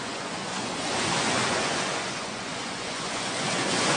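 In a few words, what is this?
ocean waves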